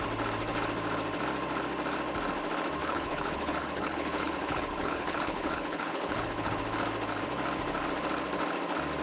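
Electric household sewing machine running steadily at speed, stitching a seam through bag fabric, with a fast, even needle rhythm.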